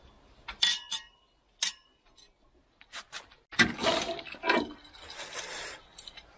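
Two sharp metallic clinks, about a second apart, each with a brief ring, from the stainless steel folding grill being handled. From about three and a half seconds in, loud scraping and rustling as wood ash is scraped off the fire table and tipped away, fading to a lighter rustle.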